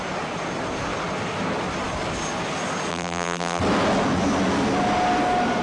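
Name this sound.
jet engine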